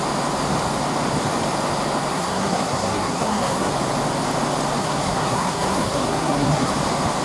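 Chiltern Railways Class 165 diesel multiple unit idling at the platform: a steady engine hum with a low drone underneath.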